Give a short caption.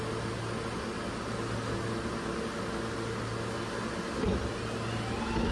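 Bombardier R143 subway car riding on the track: a steady rumble of wheels and rails over a constant air-conditioning hum, slowly getting louder.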